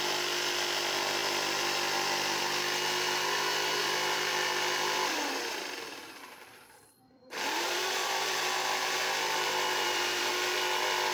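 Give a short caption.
Electric jigsaw cutting a curved semicircle into scrap plywood. It runs in three long bursts separated by short pauses, and the first two bursts drop in pitch as the motor winds down when the trigger is released.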